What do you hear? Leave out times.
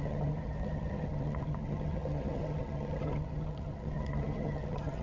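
Car engine idling, a steady low hum heard from inside the cabin, with a few faint clicks.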